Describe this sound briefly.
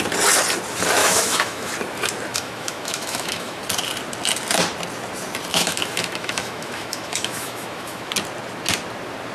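Plastic clips of a laptop's screen bezel clicking and snapping loose as the bezel is pried off the display lid.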